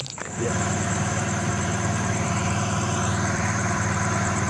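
An engine idling steadily, a low even hum that starts abruptly about half a second in, with insects chirping high and faint above it.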